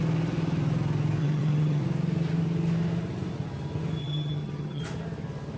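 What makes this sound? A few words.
engine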